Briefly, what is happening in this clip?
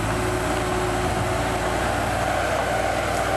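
Bobcat 873 skid steer loader's turbocharged diesel engine running at a steady speed as the machine drives and manoeuvres on gravel.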